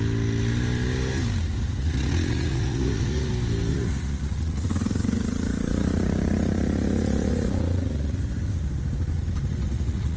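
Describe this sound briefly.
ATV engine running close by, its pitch rising and falling several times as the throttle is opened and eased off.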